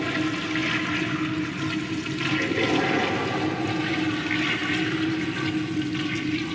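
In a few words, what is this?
water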